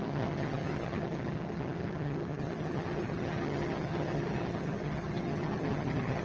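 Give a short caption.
Steady rush of water and wind noise, with a low, even hum underneath.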